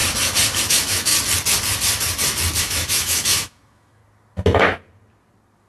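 Wire brush scrubbing fast back and forth over a rusty bolt, about six strokes a second, stopping just under three and a half seconds in. One short knock follows about a second later.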